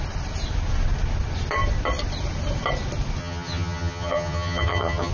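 A ceramic plate and a glass mixing bowl clinking as raw chicken pieces are moved from the plate into the bowl. There are several light clinks with a short ring, spread through the second half.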